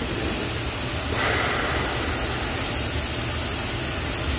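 Yellow paint poured from a mixing cup into a spray gun's aluminium gravity-feed cup: a soft, steady trickling hiss that sets in about a second in, over a constant background hiss.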